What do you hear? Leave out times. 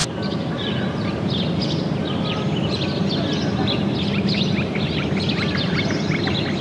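Running water of a creek and a small waterfall spilling over a concrete weir: a steady rushing hiss.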